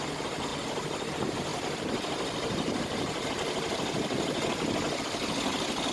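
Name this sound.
truck engine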